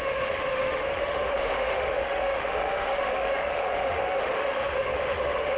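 Metro train running: a steady low rumble with a strong, even whine held at one pitch.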